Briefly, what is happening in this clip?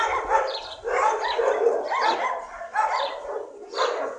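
Dogs barking, many short barks in quick succession.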